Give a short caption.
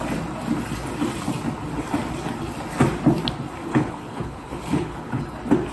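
Tap water running from a kitchen tap into a plastic fermenting bucket of malt beer wort while it is stirred with a wooden spoon, the spoon knocking against the bucket at irregular moments. This is the wort being topped up with tap water and mixed.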